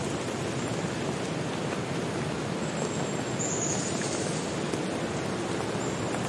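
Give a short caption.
Forest stream and small waterfall rushing over rocks, a steady even wash of water.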